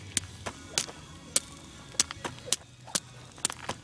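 A jump rope slapping the ground again and again as it is swung and jumped: about ten sharp slaps, unevenly spaced, some coming in quick succession.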